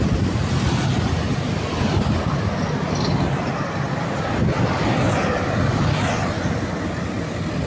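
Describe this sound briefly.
Road traffic on a highway.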